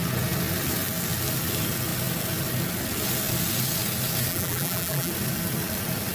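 Tofu in sauce sizzling steadily in a hot wok while it is stirred and scooped out, with a steady low hum underneath.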